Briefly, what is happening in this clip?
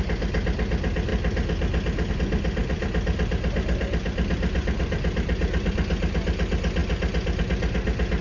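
Small river tour boat's engine running steadily at low speed.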